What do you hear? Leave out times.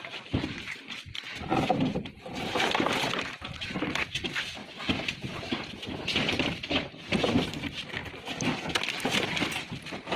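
Flat natural stone slabs (Tarkwa flat stone) clattering and scraping against each other as they are pulled off a stacked load and set down on the truck floor: an irregular run of knocks, clinks and grating scrapes.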